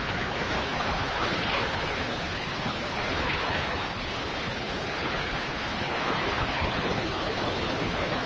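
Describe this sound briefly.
Freefall airflow rushing over a skydiver's camera microphone: a steady, dense wind noise that dips slightly a few times and picks up again.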